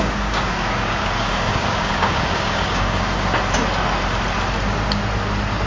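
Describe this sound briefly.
Heavy wrecker's diesel engine running steadily as its boom and cable winch lift an overturned concrete mixer truck, the engine note shifting slightly a few times. Scattered short clanks and knocks.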